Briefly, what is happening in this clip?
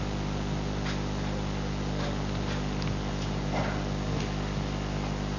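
Room tone in a quiet hall: a steady low hum and hiss, with a few faint scattered rustles and ticks from pens and paper.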